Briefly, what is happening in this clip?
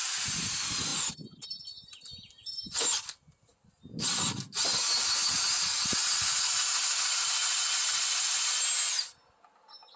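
Cordless power driver running under load, driving long screws into 4x4 timber in three runs.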